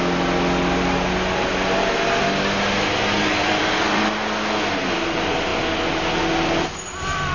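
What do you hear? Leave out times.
Hyundai car engine revving hard under load on a chassis dyno during a power pull.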